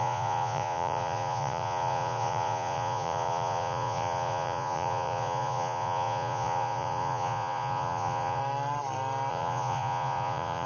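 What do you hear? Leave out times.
Stihl 070 two-stroke chainsaw running at full throttle while ripping a log lengthwise into boards.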